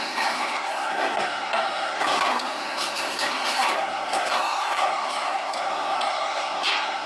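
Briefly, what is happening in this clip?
Puffed rice cake machine running: a steady hum with a few steady high tones, broken by two long runs of sharp clacks and knocks from the mould mechanism.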